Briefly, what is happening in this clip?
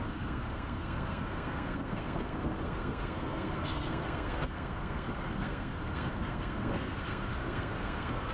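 Steady wind rushing over the microphone of a moving motorcycle, with the bike and surrounding traffic running beneath it.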